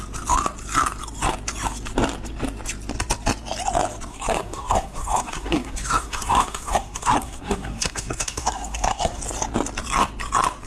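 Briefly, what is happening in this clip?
Hard ice cubes bitten and chewed, a dense unbroken run of sharp crunches and cracking.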